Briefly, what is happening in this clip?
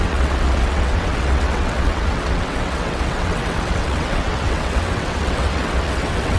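Steady rain falling, an even hiss.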